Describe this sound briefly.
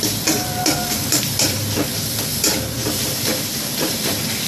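Onion-tomato masala sizzling in oil in a metal kadhai as it is fried down (bhuna), with a metal spatula scraping and clacking against the pan in many irregular sharp strokes.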